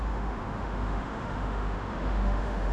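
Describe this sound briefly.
Outdoor road traffic noise.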